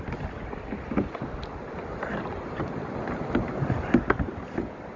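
Choppy sea water slapping and sloshing against a plastic kayak, with wind on the microphone and a few sharp knocks.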